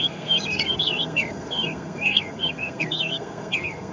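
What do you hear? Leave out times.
Birds chirping.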